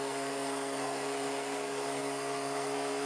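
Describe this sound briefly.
Suzuki GSX-R600's inline-four engine running at a steady highway cruise.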